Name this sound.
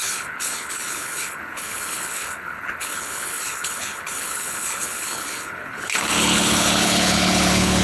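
spray can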